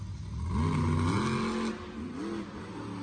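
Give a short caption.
Monster truck engine revving hard, several times over, each rev a sharp climb in pitch.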